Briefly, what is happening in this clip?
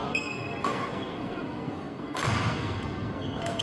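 Badminton rally: a few sharp racket strikes on the shuttlecock, echoing in a large hall, with short high squeaks of court shoes on the wooden floor between the hits.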